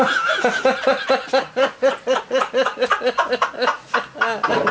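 A person laughing hard in a long, unbroken run of quick, even 'ha-ha' pulses, about five a second.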